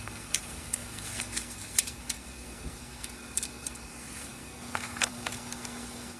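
Light, irregular clicks and rattles of small model parts being handled as a tow bar is brought up to the pintle hook of a 1/6 scale RC truck. A cluster of clicks comes about four and a half seconds in, over a steady low hum.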